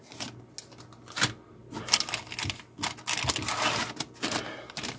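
Clear plastic bags holding model-kit sprues crinkling and rustling as they are handled, with irregular light clicks and crackles.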